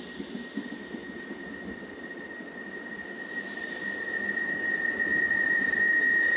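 Greater Anglia passenger coaches rolling past along the platform with a low rumble. Over it is a steady, high-pitched squeal from the wheels that grows louder over the last few seconds.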